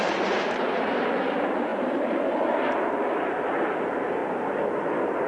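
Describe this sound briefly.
Jet engine noise from a B-2 Spirit stealth bomber's four turbofans as it passes low overhead.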